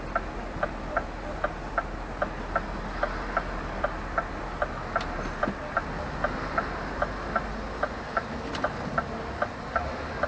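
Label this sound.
turn indicator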